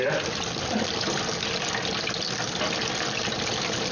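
Breaded chicken deep-frying in a wire basket in a commercial fryer: the hot oil bubbling and crackling steadily.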